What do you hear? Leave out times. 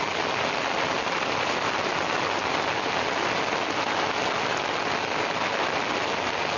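Steady rain falling on thatched roofs and the ground: an even hiss that holds at the same level without letting up.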